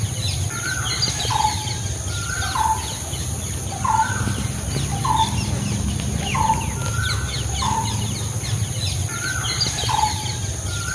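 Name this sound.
bird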